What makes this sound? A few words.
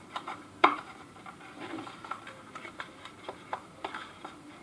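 packaging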